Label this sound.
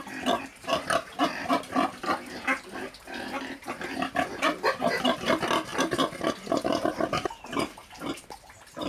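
pig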